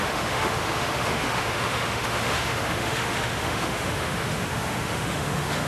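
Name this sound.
ship engine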